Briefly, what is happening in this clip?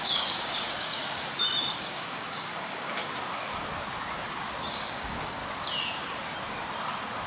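Wind rustling through the forest leaves in a steady hiss, with songbirds calling over it.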